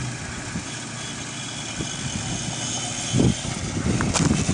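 Toyota Tacoma pickup crawling down a rocky trail at low speed, its engine running near idle. A heavy thump about three seconds in, then rough crackling and rumbling grows louder toward the end.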